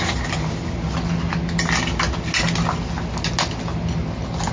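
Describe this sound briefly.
Hard plastic Mini Brands capsule halves clicking and clattering as they are handled and pried apart.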